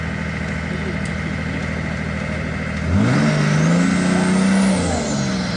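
Off-road 4WD competition truck's engine idling, then revved up about three seconds in and held for about two seconds before dropping back to idle. A high whine climbs and falls with the revs.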